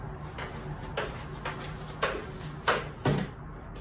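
A 12-inch Dobsonian telescope being shifted by hand: a series of about six short, irregular knocks and bumps as the tube and base are handled and moved.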